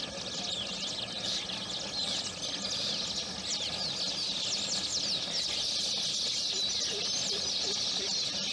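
Baya weavers chattering around their colony of hanging nests: a dense, continuous chorus of short, high chirps and quick sweeps that gets busier and slightly louder about halfway through.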